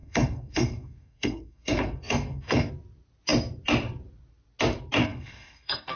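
Claw hammer tapping the steel pad-retaining pins into a Brembo brake caliper: about a dozen sharp metallic taps in short runs of two to four, each with a brief ring.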